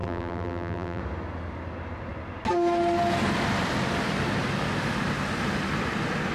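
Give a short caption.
DR Class 772 'Ferkeltaxi' diesel railbus running past.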